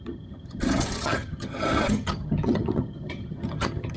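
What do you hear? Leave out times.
12 HP Witte hit-and-miss engine spun over by its flywheels.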